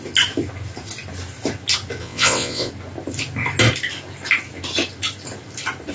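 Two people eating spicy instant noodles with forks: irregular wet slurps and chewing, with sharp clicks of forks against steel plates, the loudest about three and a half seconds in.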